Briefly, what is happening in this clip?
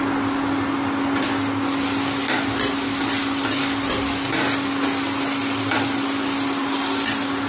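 Chopped onion and chillies frying in oil in a kadai, sizzling steadily, while a steel spatula stirs and scrapes the pan with irregular taps and clicks. A steady hum from the induction cooktop runs underneath.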